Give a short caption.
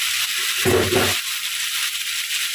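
Diced potatoes sizzling in butter and a little oil in a hot frying pan, a steady frying hiss.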